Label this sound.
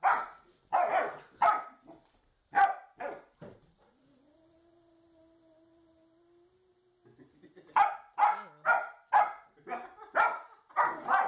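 dog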